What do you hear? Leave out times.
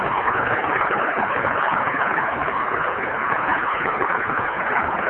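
Steady hiss of a recording's background noise, with no speech.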